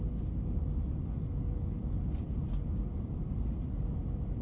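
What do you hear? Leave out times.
Cabin noise of an Airbus A321 on final approach with flaps extended: a steady low rumble of engines and rushing air, with a faint steady whine through it.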